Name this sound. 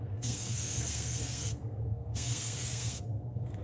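airbrush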